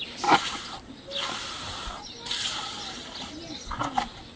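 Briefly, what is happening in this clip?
Scattered light knocks and clicks.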